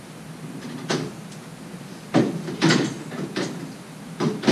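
Several short, irregular metal knocks and clanks of hand tools and parts against the steel frame of a Brunswick A2 pinsetter while it is being unbolted by hand, with the machine switched off.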